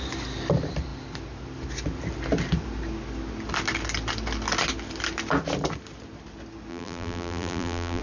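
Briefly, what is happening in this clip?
Tarot cards being shuffled and handled.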